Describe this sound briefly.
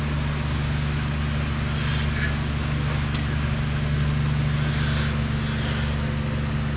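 A steady low machine hum, unchanging, with a few faint light clicks scattered through it.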